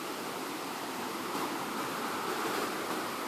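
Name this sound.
running water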